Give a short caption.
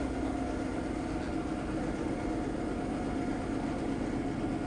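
Driverless street sweeper running as it drives along the road with its two side brushes sweeping the pavement: a steady mechanical hum with several constant tones over it.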